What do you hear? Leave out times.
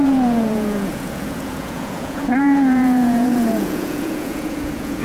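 An animal calling.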